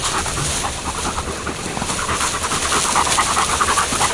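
Hunting dog panting quickly and faintly as it searches tall grass for a downed pheasant.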